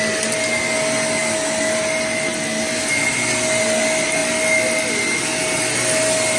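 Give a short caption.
Shark upright vacuum cleaner running over carpet, a steady whine over a steady rush of air.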